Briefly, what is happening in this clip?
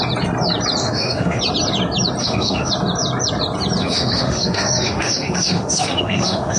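A brood of young chicks peeping continuously.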